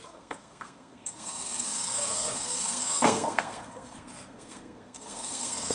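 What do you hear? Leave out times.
FTC competition robot's electric motors whirring in short bursts as it drives.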